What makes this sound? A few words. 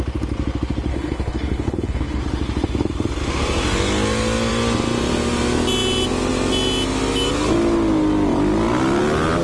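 motorcycle engine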